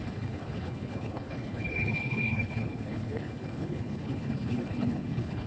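Outdoor ambience with a steady low rumble. About two seconds in, a thin high tone is held for about a second.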